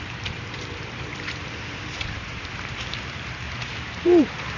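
Steady rush of a flood-swollen, muddy river carrying debris, with a faint low hum in the first half. A short voiced call with a falling pitch stands out about four seconds in.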